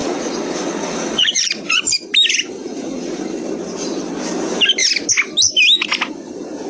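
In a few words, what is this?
magpie-robin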